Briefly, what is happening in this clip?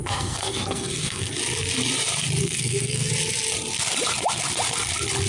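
Thin clear plastic bags crinkling and rustling as they are handled and filled with cooking oil.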